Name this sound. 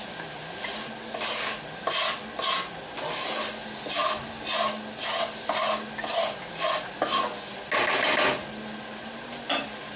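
spoon in pan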